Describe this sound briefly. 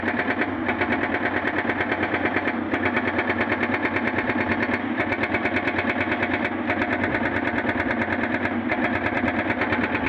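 Hydraulic rock breaker on a Tata Hitachi 210 excavator hammering into rock, over the steady hum of the excavator's engine.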